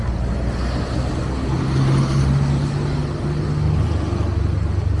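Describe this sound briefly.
Road traffic.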